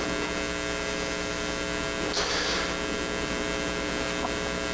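Low, steady electrical mains hum, a single buzz made of several even tones. Two soft rustles come through it, one at the start and one about two and a half seconds in.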